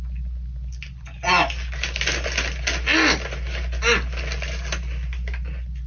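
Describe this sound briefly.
Doritos tortilla chips crunching as they are chewed, and the foil chip bag crinkling as a hand reaches in, over a steady low hum. A few brief voice sounds break in.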